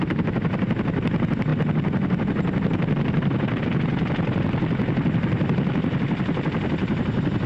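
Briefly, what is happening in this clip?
Boeing CH-47 Chinook tandem-rotor helicopter running, with fast rotor chop under a high turbine whine.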